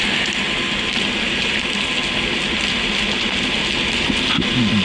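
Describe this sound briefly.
Underwater ambience: a steady crackling hiss full of scattered clicks.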